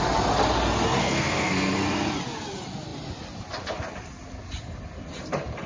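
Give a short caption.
Side-loading garbage truck running steadily, its engine rising and falling as the hydraulic arm grabs, lifts and tips wheelie bins into the body. Several sharp clunks come from the bins and the arm.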